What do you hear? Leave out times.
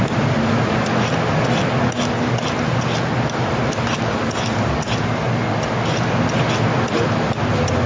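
Handheld vegetable peeler scraping the skin off a green papaya in many short, quick strokes, over a steady hiss of heavy rain.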